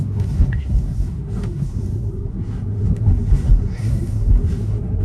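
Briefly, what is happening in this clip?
Steady road and tyre rumble heard inside the cabin of a Tesla electric car driving along a city street, with a few low thumps.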